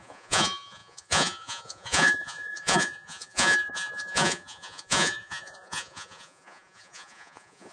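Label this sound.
shotgun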